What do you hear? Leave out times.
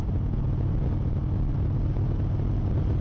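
Motorcycle under way at a steady road speed: a continuous low engine hum under a heavy rush of wind and road noise, heard through a helmet-mounted camera's microphone. The engine note shifts slightly a couple of times.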